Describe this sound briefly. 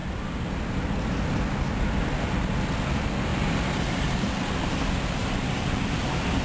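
Loud, steady outdoor rushing noise with a heavy low rumble, like wind on the microphone mixed with road noise.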